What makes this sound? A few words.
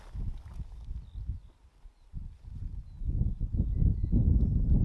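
wind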